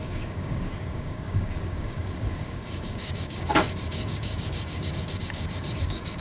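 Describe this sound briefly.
Imagine Ink marker's felt tip rubbing and scribbling across the page of a magic-ink colouring book, coming in stretches with short pauses.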